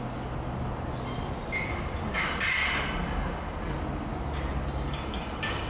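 Heavy steam locomotive, the three-cylinder 4-6-0 No. 46100 'Royal Scot', working hard at slow speed: sharp exhaust chuffs about three seconds apart, the loudest in the middle. Underneath runs the steady low drone of a diesel multiple unit's engines.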